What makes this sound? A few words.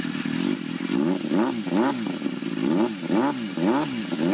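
motorcycle exhaust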